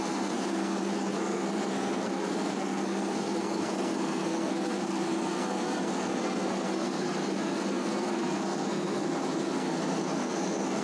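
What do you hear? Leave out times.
A ship's large turbocharged marine diesel engine running hard under heavy load, heard close up in the engine room as a loud, steady drone. It is being forced to drive an overloaded vessel that has run aground.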